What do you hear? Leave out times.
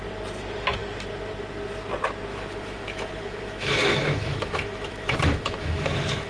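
Plastic housing of a Bosch VXAS012V18 handheld vacuum being pried apart with a metal pick: scattered sharp clicks and knocks with scraping and rubbing of plastic, heaviest in three spells, over a faint steady hum.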